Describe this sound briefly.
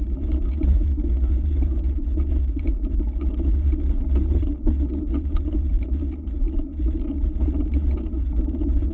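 Mountain bike climbing a gravel track, heard through the rider's own camera microphone: a steady heavy rumble with frequent small clicks and rattles from the tyres on loose gravel and the bike's parts.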